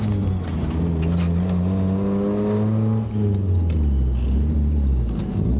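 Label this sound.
car engine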